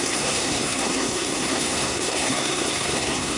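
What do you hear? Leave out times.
Steady rushing of water, an even hiss with no distinct drops or knocks.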